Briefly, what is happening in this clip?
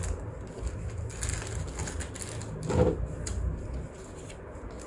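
Light clicks and rustling of costume jewellery and its packaging being handled.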